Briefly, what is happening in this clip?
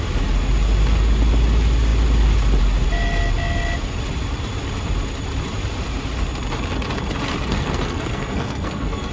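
Heavy rain falling on a car's roof and windshield, heard from inside the moving car, over a low rumble of engine and wet road that swells and eases in stretches.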